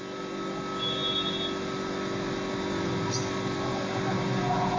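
Steady low hum of room machinery, with a faint click a little over three seconds in.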